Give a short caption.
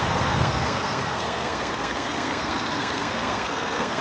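River water flowing, a steady rushing noise.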